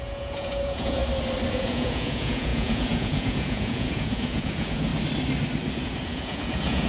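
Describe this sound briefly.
Indian Railways express train passing at speed.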